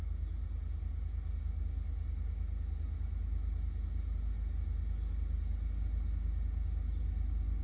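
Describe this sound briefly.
Diesel freight locomotives rumbling as the train approaches and passes, the rumble slowly growing.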